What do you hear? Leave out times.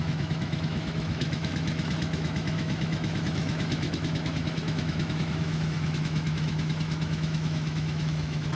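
Vintage farm tractor engine running steadily at low speed while the tractor drives slowly across a field.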